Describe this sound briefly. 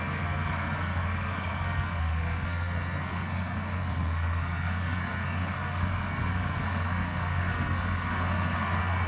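Claas Ares 816 tractor engine running steadily under load, pulling a Claas Variant 180 RotoCut round baler baling straw. The engine hum and machine clatter grow gradually louder as the outfit comes close.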